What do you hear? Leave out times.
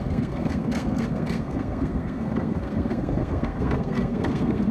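Miniature ride-on park train running steadily along its track, heard from an open passenger carriage: a continuous low rumble from the locomotive and the wheels on the rails, with light clicking throughout.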